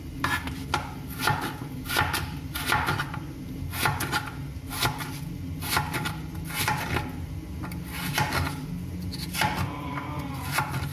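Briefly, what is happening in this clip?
Kitchen knife chopping chayote into thin strips on a plastic cutting board.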